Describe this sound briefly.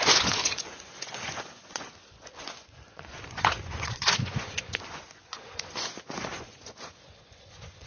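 A person walking briskly through deep, dry fallen leaves, the leaves crunching and rustling underfoot in an uneven run of steps.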